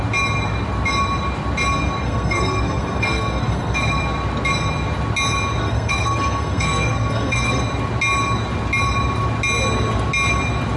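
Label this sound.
train bell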